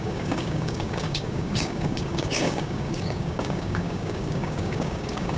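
Steady patter of rain, with a few sharp clicks about one and a half, two and a half and three and a half seconds in as a small twig fire in a wire brazier is being lit.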